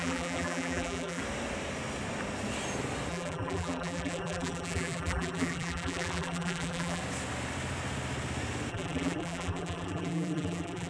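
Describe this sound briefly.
Large bus's diesel engine and exhaust running loud in road traffic.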